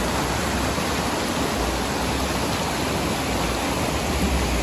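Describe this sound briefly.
A river rushing steadily, slowly growing a little louder.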